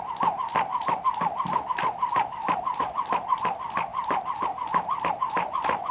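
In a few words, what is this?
jump rope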